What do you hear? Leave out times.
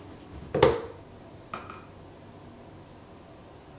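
Five short, sharp knocks and clicks.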